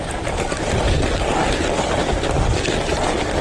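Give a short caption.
A cyclist breathing hard in quick, rhythmic breaths while riding a cyclocross bike up a climb and over dirt and grass, with the rumble of the tyres on rough ground and small knocks from the bumps.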